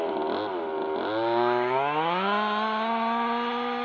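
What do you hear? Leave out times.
Baja 5B 1/5-scale RC buggy's 29cc two-stroke CY29RC engine with an expansion pipe and silencer, making speed runs at full throttle.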